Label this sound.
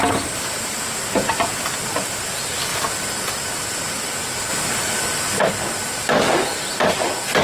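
hammer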